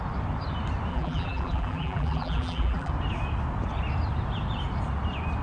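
Birds chirping in the background, short high calls two or three times a second, over a steady low outdoor rumble.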